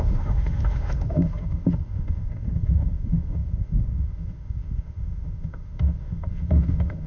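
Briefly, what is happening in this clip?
Wind rumbling on the microphone over water slapping against a small boat. Frequent small knocks and splashes come from the hooked black bass at the surface and the landing net being handled.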